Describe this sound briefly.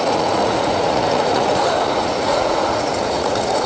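Tamiya Monster Beetle radio-controlled truck driving on sand: a steady engine-like drone whose pitch rises and falls again and again as it speeds up and slows.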